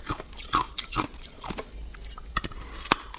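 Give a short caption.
Ice being bitten and chewed: a continuous run of crunches in quick succession.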